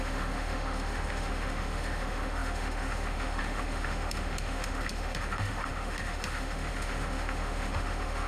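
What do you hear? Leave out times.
John Deere 1025R sub-compact tractor's three-cylinder diesel engine running steadily at an even speed.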